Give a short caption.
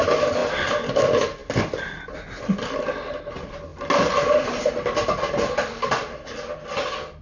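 A paper towel roll rolling, scraping and knocking across a vinyl kitchen floor as two kittens bat and chase it, mixed with the kittens' paws scrabbling on the floor.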